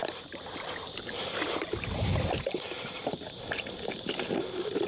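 Water dripping and trickling off a clear plastic poddy mullet trap just lifted from the water, with scattered light taps and clicks as the trap is handled against the boat's side, and a soft low thump about two seconds in.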